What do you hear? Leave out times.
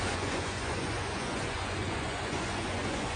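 Floodwater rushing fast through a concrete-walled channel: a steady, unbroken rush of turbulent water.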